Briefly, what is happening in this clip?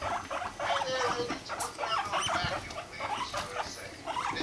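Guinea pigs making quick, repeated short squeaking and chuttering calls during a mating chase, with light scurrying of feet on the cage floor.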